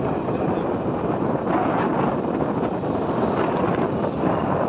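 Wind rushing over the microphone with the steady road and engine noise of a moving vehicle.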